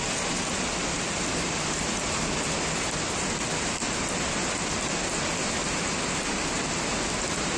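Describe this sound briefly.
Steady rain falling, an even hiss with faint scattered drop ticks.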